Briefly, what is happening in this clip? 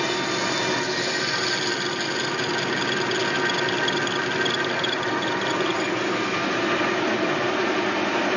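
Rockland 19-inch gear-head engine lathe running, with its 7.5 kW motor and spindle turning: a steady mechanical whine of several tones over a dense machine noise.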